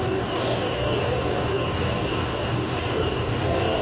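Steady low mechanical hum with a thin, constant high whine from the running equipment of an indoor swimming-pool hall.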